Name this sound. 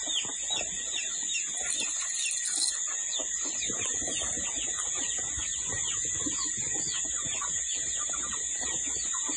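chicks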